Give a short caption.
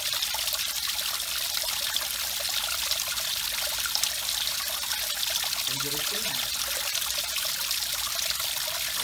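Water from a small garden waterfall splashing and trickling steadily over two stone ledges into a shallow pond. A few short low thumps break through.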